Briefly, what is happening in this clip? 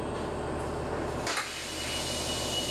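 Diesel engine and drivetrain of a 2008 New Flyer D40LF transit bus heard from inside the cabin, with a whine that rises as the bus picks up speed and falls away as it slows.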